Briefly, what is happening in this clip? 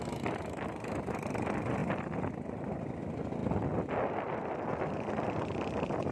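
Small fishing-boat engine running steadily, with a fast, even knocking beat.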